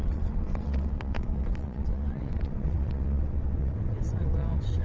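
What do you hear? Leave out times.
Steady road noise heard inside a car cruising on a highway.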